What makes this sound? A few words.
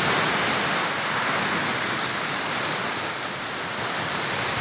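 ocean waves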